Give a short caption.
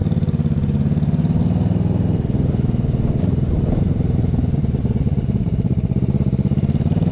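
Kawasaki Vulcan 500's parallel-twin engine running through fishtail exhaust tips fitted with homemade silencers while the motorcycle is ridden.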